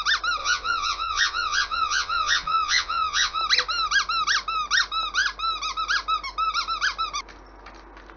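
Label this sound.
squeaky toy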